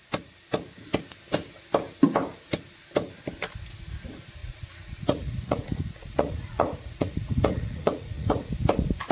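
Cardamom pods and cumin seeds being crushed with a stone: sharp knocks about two or three a second, turning into faster crushing strokes with a gritty rasp about halfway through, cutting off suddenly near the end.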